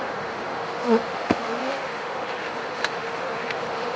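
Honeybees buzzing steadily around an opened hive. About a second in, one buzz swells loud and briefly, like a bee passing close. Two sharp clicks follow, a little after that and about three seconds in.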